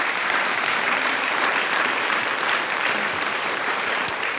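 Audience applauding steadily as a member is called to the stage, the clapping thinning out near the end.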